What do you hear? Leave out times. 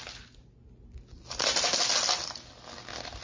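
Printed plastic wrapper being torn and peeled off a Zuru 5 Surprise capsule ball by hands in rubber gloves.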